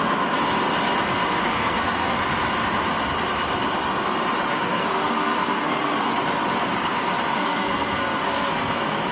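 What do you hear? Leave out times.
Steady mechanical drone of a cargo ship's deck machinery.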